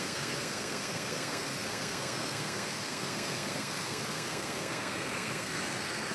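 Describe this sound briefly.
Small waterfall pouring off a rock ledge into a pool below: a steady rush of falling water.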